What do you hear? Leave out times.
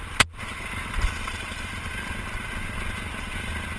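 Dirt bike engine running steadily while riding a rough rocky trail, heard from a helmet-mounted camera, with low rumble and clatter from the bumpy ground.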